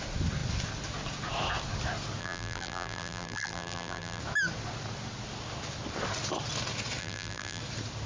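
A dog giving a few short, high-pitched cries. The loudest is a brief falling cry about four and a half seconds in, with another just before it and fainter ones a couple of seconds later.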